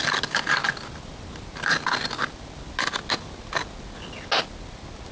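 Plastic spoon scraping and clicking against the sides of a small plastic cup while stirring a liquid: a few faint, short scrapes and taps, a sharper click near the end.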